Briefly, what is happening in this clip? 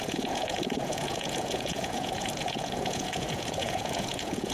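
Underwater reef ambience: a steady watery hiss filled with fine crackling clicks, the typical crackle of snapping shrimp on a coral reef.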